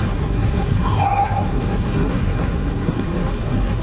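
Cable car running up the inclined shaft on rails, a steady low rumble inside the car, with a short high tone sounding twice, about three seconds apart.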